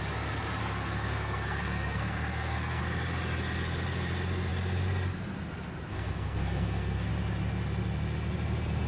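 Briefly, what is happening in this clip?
Heavy diesel truck engine running steadily.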